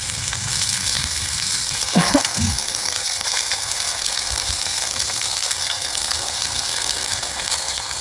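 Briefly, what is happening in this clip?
Steak searing in a hot cast iron skillet: steady, crackling sizzle.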